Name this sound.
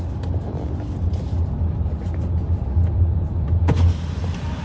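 car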